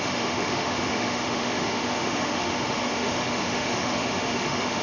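Link-Belt excavator's diesel engine idling steadily.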